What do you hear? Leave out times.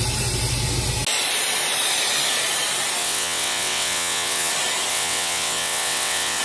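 Hot-air round brush hair styler blowing a steady airflow hiss.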